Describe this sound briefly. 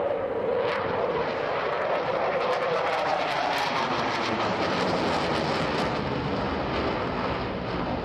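Dassault Rafale's twin Snecma M88 jet engines, a loud continuous roar as the fighter manoeuvres overhead.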